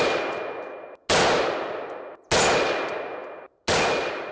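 AR-15 rifle fired rapidly, four shots a little over a second apart, each shot echoing away over about a second.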